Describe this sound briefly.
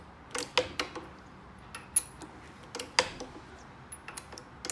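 Steel pin clicking against the steel die block of an HM HEN handmade-pellet mould as it is pushed into the pellet holes one after another.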